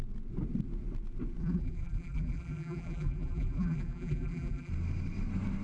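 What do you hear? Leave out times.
Toyota Land Cruiser FJ40 engine working under load while rock crawling, with a few knocks early on as the tyres climb the rock.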